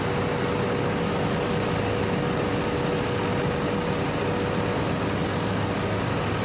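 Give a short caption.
6N70 rice mill running steadily while milled white rice pours over its mesh sieve and out of the outlet chute: an even machine noise with one constant hum.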